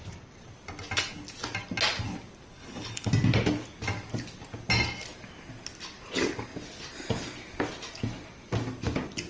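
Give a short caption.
A person eating with his fingers from a steel plate.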